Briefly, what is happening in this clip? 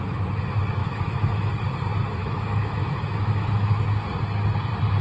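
Keong Turbo tracked rice combine harvester running steadily while harvesting, a continuous low engine drone with machinery noise that holds an even level throughout.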